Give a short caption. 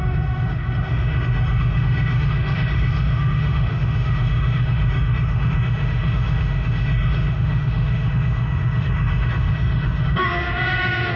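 WDG4G diesel-electric locomotive's engine drones steadily as it hauls a fully loaded goods train, with the wagons rumbling across the bridge.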